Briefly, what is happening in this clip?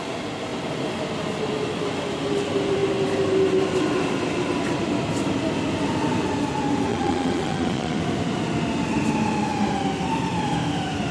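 A metro train pulling into a station platform.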